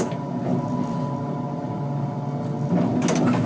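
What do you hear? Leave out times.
NMBS AM62 electric multiple unit running, heard from its cab.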